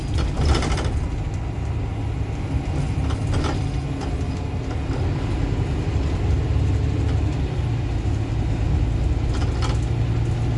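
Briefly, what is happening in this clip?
Bus engine and drivetrain running under way, heard from inside the passenger cabin as a steady low rumble.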